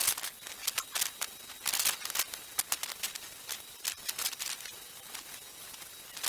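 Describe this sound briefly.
Irregular crackling.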